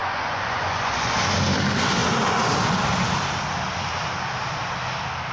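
A vehicle passing by: a rushing noise with a low rumble that grows louder, is loudest about one and a half to two and a half seconds in, then fades away.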